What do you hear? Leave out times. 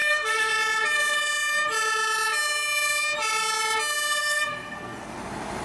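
German two-tone fire-engine siren (Martinshorn) on a MAN fire-brigade truck, alternating steadily between its two notes.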